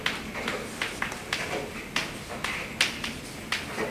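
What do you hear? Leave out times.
Chalk writing on a blackboard: a run of sharp taps and short scratchy strokes at an uneven pace as a line of words is written.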